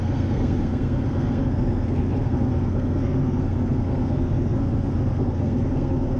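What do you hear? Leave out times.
Motor vehicle engine running in steady city traffic.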